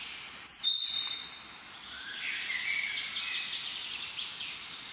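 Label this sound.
songbird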